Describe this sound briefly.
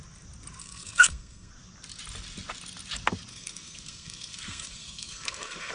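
Small sharp clicks and knocks from handling a fishing rod and reel on a boat deck.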